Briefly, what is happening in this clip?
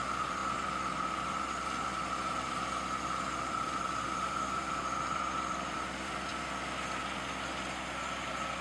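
Trailer-mounted hot mastic melter-applicator machine running steadily, an even engine drone with a steady high whine over it.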